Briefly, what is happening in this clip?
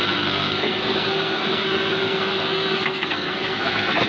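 Backhoe loader's diesel engine running steadily under working load, with a steady high tone running over the engine sound.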